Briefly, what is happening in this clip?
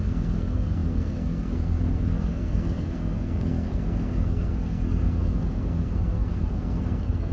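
Abra water taxi's inboard diesel engine running steadily under way, a low even drone.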